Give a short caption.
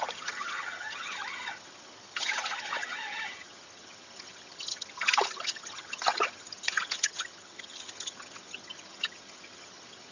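Spinning reel on a feeder rod being wound in, a wavering whir that stops and starts again.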